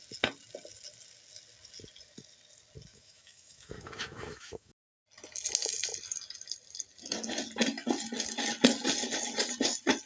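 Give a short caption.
Floured pieces of food frying in hot oil in a metal pot.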